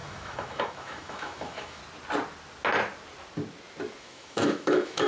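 Scattered clicks and knocks of a screwdriver and loose steel screws against the wooden back of an antique table as its old screws are taken out, with a short scrape about two and a half seconds in and four quick sharp clicks near the end.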